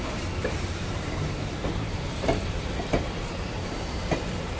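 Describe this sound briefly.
Railroad passenger cars rolling along the track: a steady low rumble with wheels clicking over rail joints at uneven intervals.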